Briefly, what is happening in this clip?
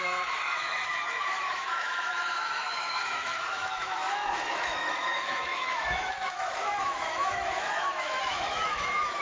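Ringside crowd shouting and cheering, many voices at once and steady throughout.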